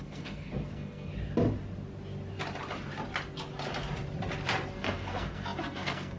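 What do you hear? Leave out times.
Household items being handled and taken off wooden kitchen cabinet shelves: scattered knocks, clatter and rubbing of objects against the shelves and counter.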